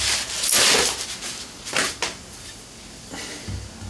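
Handling noise of a new guitar neck being slid out of its white wrapping: a few short, fairly quiet rustles of the wrapping, then a soft bump near the end as the neck meets the cloth-covered table.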